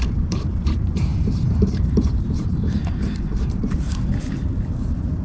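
A quick-connect fitting being screwed by hand onto an electric pressure washer's port: irregular small clicks and creaks of the threads and fingers on the plastic housing, over a low steady rumble.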